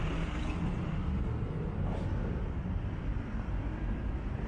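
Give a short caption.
City street traffic: motor vehicles passing, a steady low rumble with a hiss of tyres on the road.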